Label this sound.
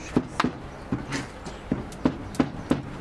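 knife chopping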